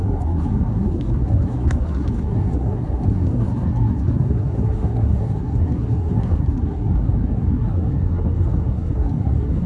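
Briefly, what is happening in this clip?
Cabin sound of an Airbus A320-family airliner on final approach: a steady engine and airflow hum.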